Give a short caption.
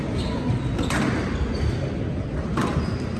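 Squash rally.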